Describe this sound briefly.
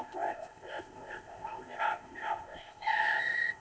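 Men shouting calls across a rugby pitch during play.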